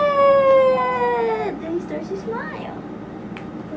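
A long, high-pitched "woooo" call from a single voice, held and slowly falling in pitch, cut off about one and a half seconds in. Only faint, brief sounds follow.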